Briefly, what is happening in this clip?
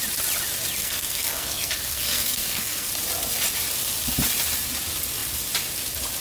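Chicken wings sizzling on a charcoal grill, a steady crackling hiss.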